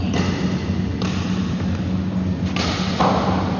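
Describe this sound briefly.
Badminton rackets striking a shuttlecock in a rally.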